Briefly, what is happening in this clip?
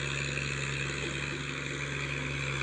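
Alghazi 65 hp tractor's diesel engine running steadily as it hauls a trolley loaded high with sugarcane, growing louder as it approaches.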